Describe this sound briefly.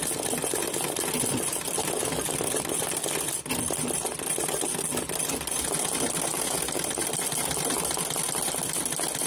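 Domestic straight-stitch sewing machine stitching rapidly and steadily in free-motion embroidery, the needle packing satin stitches into a hooped leaf design.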